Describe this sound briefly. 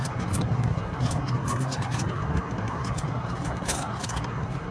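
Cooked crab shells being cracked and pulled apart by hand: small irregular clicks and crackles, over a steady low hum.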